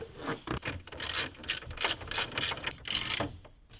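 Hard plastic grille and radar-sensor housing parts clicking and rattling in quick succession as they are handled and clipped together, busiest from about a second in until near the end.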